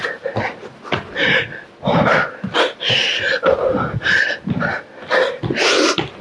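A woman breathing hard while doing burpees: quick, forceful puffs of breath every half second to a second, with a few short thuds from her sneakers landing on the exercise mat.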